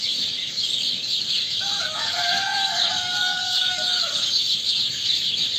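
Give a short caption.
Dense dawn chorus of many small birds chirping without a break.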